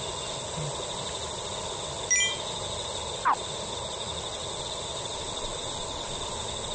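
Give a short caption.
Evening insect chorus: a steady, unbroken high trill.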